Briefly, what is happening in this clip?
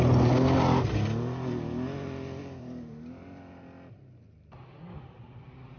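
Rally cars at full attack on a gravel stage: one car approaches and passes close by.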